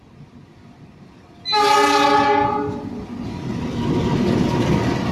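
CC 206 diesel-electric locomotive sounds one loud horn blast, a little over a second long, then rumbles past close by.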